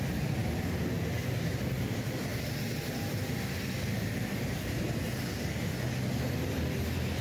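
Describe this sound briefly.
Steady rush of rain and traffic on a wet city street, tyres hissing on the wet road over a deep, constant rumble.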